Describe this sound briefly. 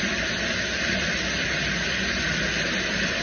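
Shallow stream water flowing over rock ledges in a gorge.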